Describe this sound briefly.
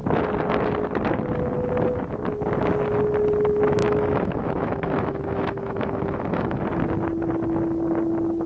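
Strong wind buffeting the microphone, gusting and crackling throughout.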